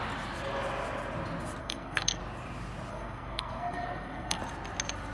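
Light metallic clicks and clinks, several scattered short ones, as the metal clamp fixture of a Cummins PT injector leak tester is handled by hand, over a background murmur of faint voices.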